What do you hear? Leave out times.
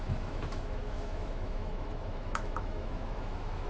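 Steady low rumble inside a passenger train carriage.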